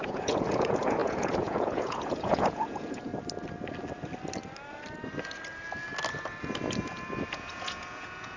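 Water splashing and sloshing around a fishing kayak during a fight with a hooked catfish for the first couple of seconds, then a steady motor-like whine that rises slowly in pitch and levels off, with scattered light clicks.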